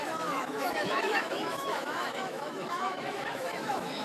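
Several people talking at once: crowd chatter, with no single voice standing out.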